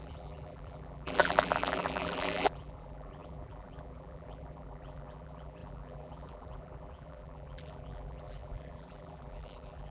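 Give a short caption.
Small birds chirping through the outdoor background.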